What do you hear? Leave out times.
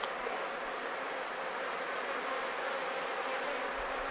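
A honeybee swarm hums steadily at a hive entrance as it moves into the hive.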